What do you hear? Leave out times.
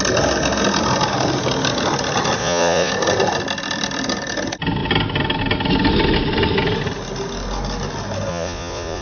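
Clockwork mechanism of a replica optical cabinet running steadily, its geared clock movement turning the windmill sails with a continuous fine clicking of gears.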